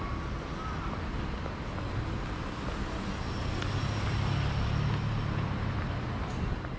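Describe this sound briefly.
City street traffic running steadily.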